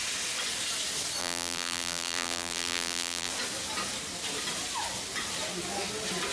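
Shredded cabbage sizzling on a hot teppan griddle while two metal spatulas chop and scrape through it, with short clacks of metal on the plate. This is the first stage of making monjayaki, frying the cabbage.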